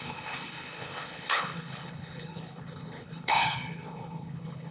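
Metal cookware clinking twice: a short sharp click about one and a half seconds in, then a louder ringing clink about two seconds later, over a faint steady low hum.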